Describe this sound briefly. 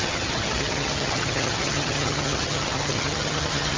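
Steady loud rushing of water from a waterfall and its stream, an even hiss-and-roar that does not change.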